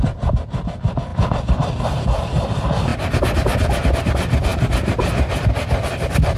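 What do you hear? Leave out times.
Wooden-handled bristle brush scrubbing the tongue and inner lining of a white Adidas Superstar sneaker with foamy cleaner, in rapid back-and-forth strokes.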